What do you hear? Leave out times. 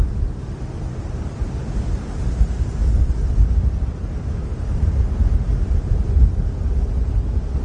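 Motorboat running under way, with wind buffeting the microphone and water rushing past.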